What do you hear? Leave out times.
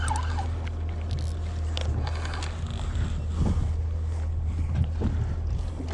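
Steady low rumble of wind on the camera's microphone aboard a fishing boat, with scattered light clicks and knocks.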